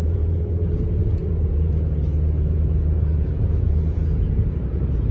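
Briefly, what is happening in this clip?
Steady low rumble inside a car's cabin: engine and road noise.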